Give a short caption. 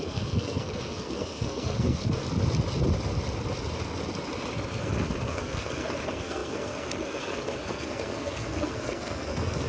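Water gushing steadily from a tube well's large metal discharge pipe and splashing into a concrete tank.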